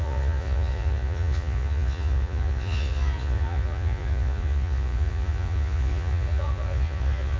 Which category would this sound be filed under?
Soundscapes > Other